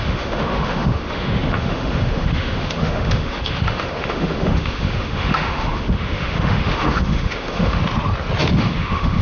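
Wind buffeting the microphone over the rumble of a mountain bike being ridden, with scattered sharp clicks and knocks from the bike, the loudest about eight and a half seconds in.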